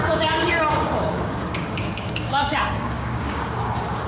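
Brief indistinct voice: a short falling phrase in the first second and another short sound about two and a half seconds in, over a steady low rumble.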